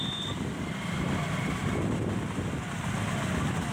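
Steady vehicle engine and road noise. A thin high-pitched tone sounds at the start and cuts off about half a second in.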